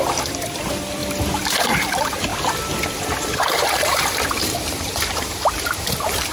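Water splashing and sloshing as a large koi is handled in a tub of water, lifted out with water pouring off it, and lowered into a transport tank, with louder splashes about one and a half and three and a half seconds in.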